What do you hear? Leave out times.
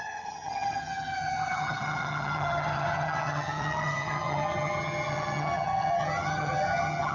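Fire truck sirens overlapping.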